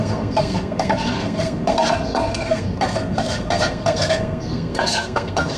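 A metal utensil clinking and scraping against a ringing metal pot or bowl in a run of irregular strokes, as food is stirred or mixed while cooking.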